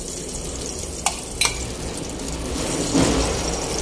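Metal spoon scooping melted ghee out of a steel bowl into an aluminium pressure cooker, with two sharp clinks of spoon on metal a little after the first second and a stretch of scraping about three seconds in.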